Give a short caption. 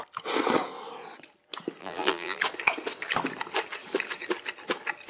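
Close-miked eating sounds from a bowl of spicy ramen noodles in broth: continuous wet chewing and mouth clicks, with several louder, longer slurps, about four of them.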